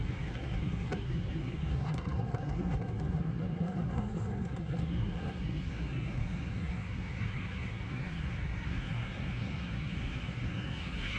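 Acer AGS-1224AHD hydraulic surface grinder running: a steady machine hum with a higher hiss over it, slightly louder near the end.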